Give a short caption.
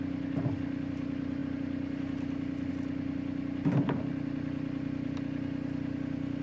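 Tractor engine idling steadily.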